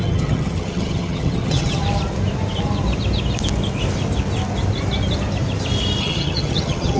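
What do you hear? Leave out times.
Backyard chickens with small birds chirping: short high trills and chirps come again and again, and softer low clucks sit under them.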